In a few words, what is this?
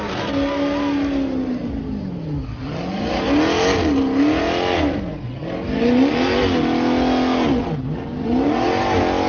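truck engine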